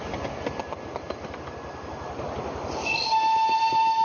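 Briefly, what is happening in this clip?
Miniature steam locomotive modelled on GWR King class 'King George V' running with a steady chuffing clatter.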